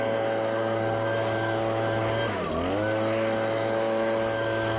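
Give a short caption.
A small engine on lawn-care equipment, revved up to a steady high speed and let off again.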